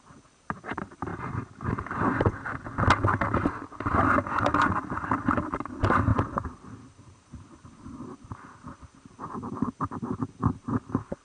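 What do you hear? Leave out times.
Mountain bike rattling and jolting over tree roots and bumps on a dirt trail, with sharp knocks among the clatter.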